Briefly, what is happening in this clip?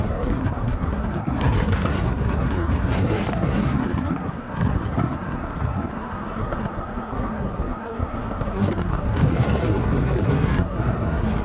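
Walkera TALI H500 hexacopter's electric motors and propellers buzzing steadily in flight, heard through its onboard camera's microphone and mixed with heavy wind buffeting.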